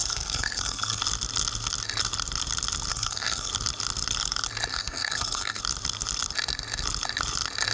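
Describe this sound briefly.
Steady rush of heavy rain and driving wind over a 360 camera's housing mounted outside a moving car, with tyre noise from the wet road and a deep rumble underneath.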